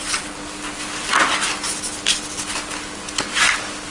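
A stack of old paper sheets being leafed through by hand: a few short rustles and flicks as sheets are turned, the loudest about one and a half seconds in.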